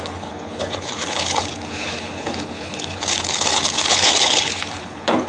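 Packaging bag crinkling and rustling as a small pneumatic valve is unwrapped and pulled out, loudest about halfway through, then a knock near the end as the valve is set down.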